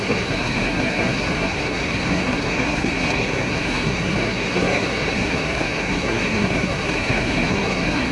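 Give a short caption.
Steady rush of turbulent whitewater spilling below a river lock and dam.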